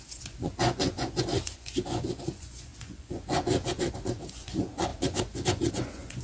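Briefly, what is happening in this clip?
A round scratcher tool scraping the silver coating off a lottery scratch-off ticket in runs of rapid strokes.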